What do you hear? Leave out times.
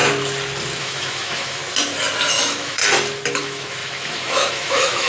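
Sliced onions frying in hot oil in a pan, stirred with a metal spoon.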